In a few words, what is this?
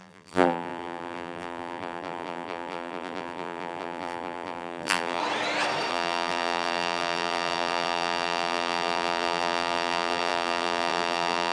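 lathe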